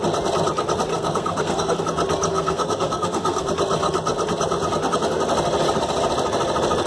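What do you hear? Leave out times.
Brother BP1430L computerized embroidery machine stitching out a design, its needle running in a fast, even rhythm.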